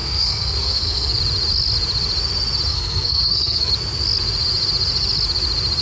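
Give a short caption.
Crickets chirping at night.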